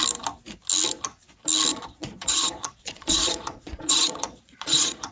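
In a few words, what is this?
ratchet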